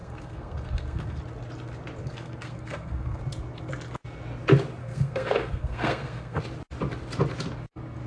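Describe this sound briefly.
Cleaning products being squirted, poured and sprinkled into a sink.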